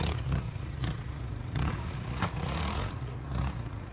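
Dirt bike engine revving up and down repeatedly as the rider works the throttle through an endurocross obstacle section.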